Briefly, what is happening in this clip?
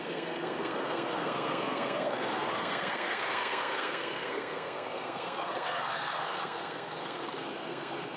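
Steady background noise of passing road vehicles, swelling and easing as they go by.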